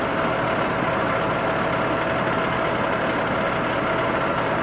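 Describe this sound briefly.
Truck engine running steadily at idle, loud and even. A quieter stretch comes first.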